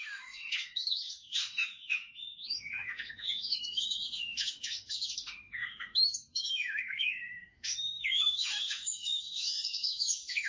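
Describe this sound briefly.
Oriental magpie-robin singing nonstop.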